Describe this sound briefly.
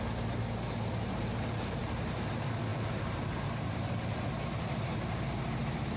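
Square-body Chevrolet/GMC pickup truck engine idling steadily at low revs.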